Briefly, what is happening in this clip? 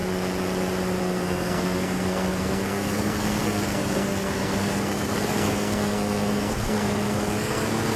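Techone Air Titan RC plane's electric motor and propeller running in flight, heard from the plane's own camera.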